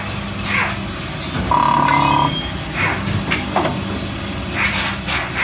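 A small automatic sachet filling and heat-sealing packing machine running through its cycle, with repeated short knocks and clicks from the sealing jaws and cutter over a low steady hum. A beep-like tone sounds once for under a second, about one and a half seconds in.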